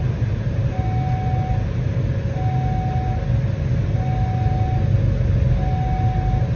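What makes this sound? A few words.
level crossing bell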